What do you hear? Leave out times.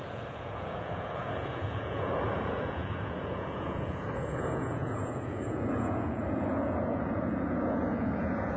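Jet airliner's engines passing low overhead.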